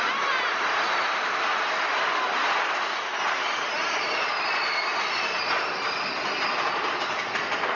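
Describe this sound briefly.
Big Thunder Mountain Railroad mine-train roller coaster running along its track, a steady loud rattle and clatter of the cars and wheels.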